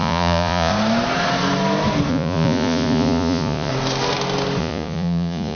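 BMW E34 5 Series sedan's engine revving hard with its wheels spinning on grass and dirt, with a hiss from the spinning tyres and flung soil. The revs climb, hold high and steady, dip sharply about four and a half seconds in, then rise again.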